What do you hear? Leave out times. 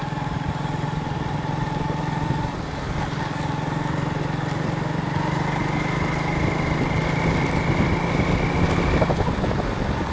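Motorcycle engine running steadily while riding a dirt track, over a low rumble of wind and road noise.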